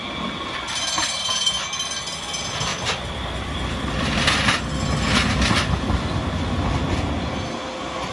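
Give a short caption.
A Breda light rail car rolling past close by on street track: high whining tones as it gets going.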